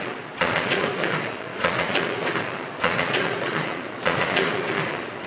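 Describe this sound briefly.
Fully automatic flat face-mask machine running in production.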